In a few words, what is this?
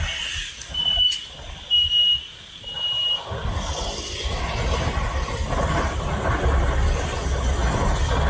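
wind noise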